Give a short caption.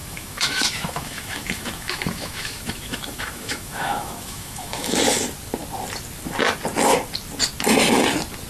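Close-up mouth sounds of someone eating fried rice: chewing with many small wet clicks.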